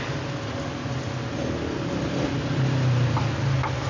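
Steady low rumble of street traffic that swells a little in the last second, with a sharp click just before the end.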